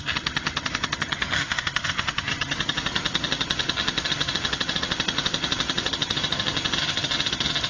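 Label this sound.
RC car engine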